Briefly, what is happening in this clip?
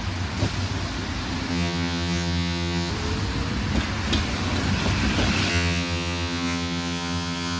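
City street traffic with vehicles passing in swells over a steady low hum, a short rising whine and a few sharp clicks.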